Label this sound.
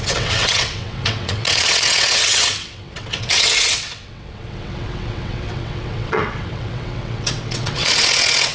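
impact wrench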